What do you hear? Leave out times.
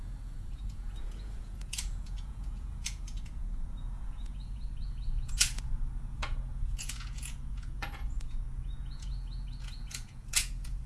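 Sharp clicks and cracks at a pistol range, about a dozen at irregular intervals.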